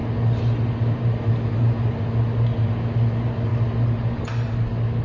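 Steady low mechanical hum, like an appliance or air-conditioning unit running, with a few light clinks of a fork and spoon against a plate: at the start, about half a second in and about four and a half seconds in.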